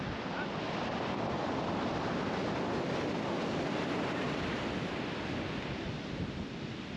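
Big swells breaking and washing up a sand beach, swelling to a peak about two and a half seconds in and then easing off, with gale-force wind buffeting the microphone.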